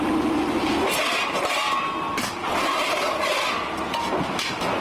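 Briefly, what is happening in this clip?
Stainless steel ladles and utensils clinking as they are handled, over a steady low hum.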